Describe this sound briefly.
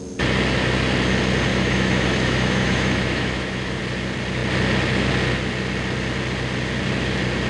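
Avid light aircraft's engine and propeller running steadily at constant power, with wind rush over the airframe.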